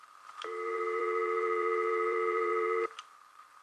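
Steady telephone dial tone, the two-note hum of a phone line, lasting about two and a half seconds before cutting off abruptly. It comes from the Freedom Alert base station during its system check, a sign that the line is connected and live.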